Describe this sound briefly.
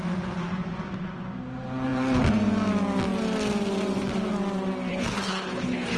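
BTCC touring cars' turbocharged 2.0-litre four-cylinder engines racing past at full throttle, several at once, their pitch climbing again and again as they accelerate and shift up through the gears.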